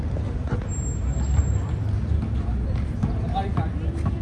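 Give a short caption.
Outdoor park ambience.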